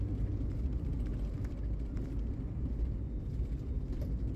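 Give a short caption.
Vehicle travelling on a road: a steady low rumble of engine and tyre noise.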